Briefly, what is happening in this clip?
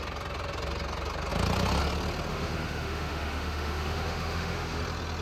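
Mahindra Arjun Novo 605 DI tractor's diesel engine idling steadily with a low throb. A few short knocks and clanks sound over it.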